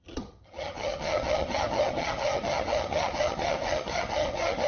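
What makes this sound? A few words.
drill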